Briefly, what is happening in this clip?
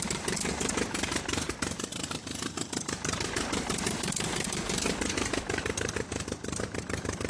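Propeller aircraft's piston engine running with a rapid, even firing beat.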